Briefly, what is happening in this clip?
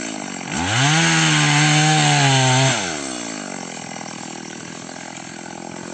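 Two-stroke chainsaw cutting into a rubber tree trunk at high revs.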